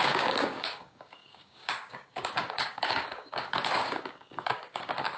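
A large plastic pouch of mass gainer crinkling and crackling as it is gripped and lifted in a cardboard box. It comes in three bursts of a second or so each, with short pauses between.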